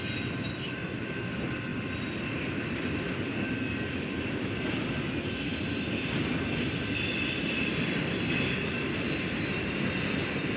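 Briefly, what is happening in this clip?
Double-stack intermodal freight cars rolling steadily past on the rails, a continuous rumble of wheels on track with several thin, steady high squealing tones held over it.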